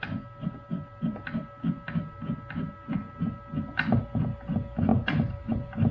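Lathe carriage being moved by hand along its newly fitted ball screw, giving an even low rumbling pulse about four or five times a second that stops shortly before the end. A steady electrical hum runs underneath.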